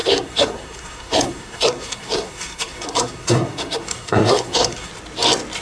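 Pinion shaft of a Toyota Tundra rear differential carrier turned by hand in its roller bearing, which has been washed out and blown dry, giving a dozen or so irregular gritty scraping rasps.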